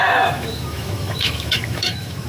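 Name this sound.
rooster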